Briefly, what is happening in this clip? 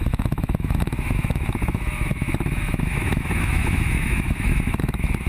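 Off-road vehicle driving fast over a dry dirt track: a loud, steady rumble of running gear and tyres on dirt, with constant crackle and buffeting.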